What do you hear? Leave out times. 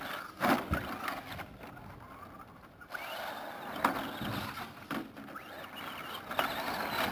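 Electric RC short course truck with a brushed Kyosho Le Mans 240ST motor on a 2S LiPo, its motor and drivetrain whining in repeated bursts as it speeds up and slows down over a dirt track. Several sharp knocks come as the truck lands jumps and tumbles.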